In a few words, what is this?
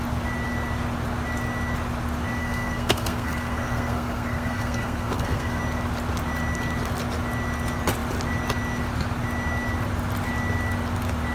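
reversing alarm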